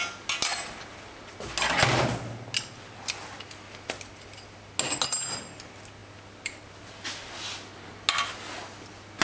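Small steel injector parts and hand tools clinking and clattering against a stainless steel parts tray. There are separate sharp clinks, some ringing briefly, with a denser clatter about one and a half seconds in and a quick run of clinks near the end.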